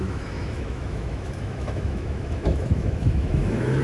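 A car running, a steady low rumble that grows louder about three seconds in.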